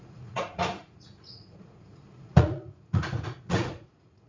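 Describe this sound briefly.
Dishes and a metal tray being handled and set down on a tiled kitchen counter.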